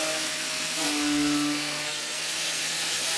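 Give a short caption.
Small electric rotary tool with a sanding disc running against the plastic edge of a headlight housing.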